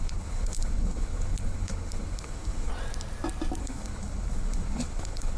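Hot wood embers crackling, giving scattered sharp ticks and pops over a steady low rumble.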